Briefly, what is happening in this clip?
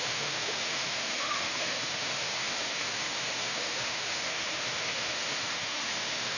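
Small waterfall pouring over a stone ledge into a shallow pool: a steady, unbroken rush of splashing water.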